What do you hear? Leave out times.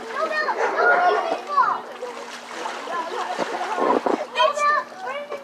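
Children's high-pitched voices shouting and calling over splashing water from play on a pool floatie, with a steady low hum underneath.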